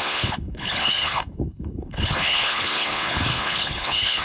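Power drill boring a hinge hole into a wooden gate post with a long wood-boring bit, the motor whine rising and falling in speed. It stops briefly twice and starts again as the bit is backed out to clear the wood chips from the hole.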